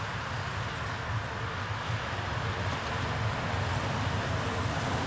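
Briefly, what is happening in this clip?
DB class 64 steam tank locomotive working a train under steam.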